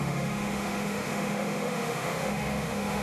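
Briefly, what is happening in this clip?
Porsche 992 GT3's 4.0-litre flat-six, fitted with a SOUL Performance valved, catted exhaust, running at a low steady idle while the car creeps forward.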